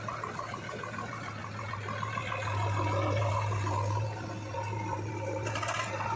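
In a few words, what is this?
diesel engine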